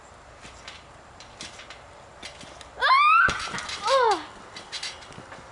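A girl's high, loud yelp rising sharply in pitch about two and a half seconds in, then a shorter cry falling in pitch, as she bounces up off a trampoline and comes down. Faint taps and creaks from the bouncing come before.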